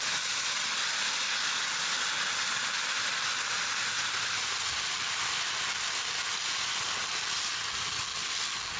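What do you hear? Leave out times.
Sliced mushrooms and onion frying in a pan over a wood fire.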